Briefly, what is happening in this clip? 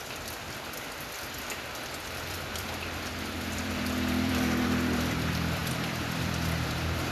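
Steady rain falling on corrugated metal roofs.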